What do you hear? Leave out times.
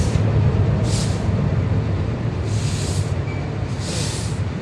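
A low vehicle-engine rumble that gradually fades.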